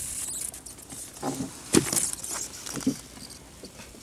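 Handling of a freshly caught fish in a small fishing boat: a few short, irregular knocks and scuffs, the sharpest about two seconds in.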